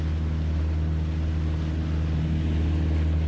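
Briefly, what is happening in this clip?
Small fishing boat's engine running steadily under way, a low drone whose pitch shifts a few times.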